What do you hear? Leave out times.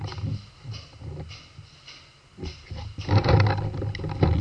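Paintball game heard from a player-worn GoPro: irregular bursts of clatter and knocks from movement and gear.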